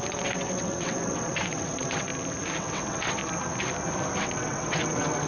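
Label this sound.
footsteps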